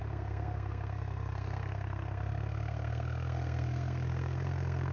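New Holland 3630 tractor's diesel engine running steadily under load at about 1800 rpm in third gear, pulling an 18-disc harrow through tilled soil.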